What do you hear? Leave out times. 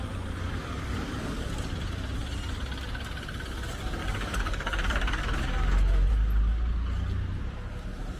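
Road traffic passing on a town street.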